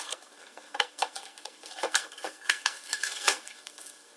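Felt-tip pens and coloured pencils clattering as they are handled and set into a holder: a quick, irregular run of light clicks and rattles.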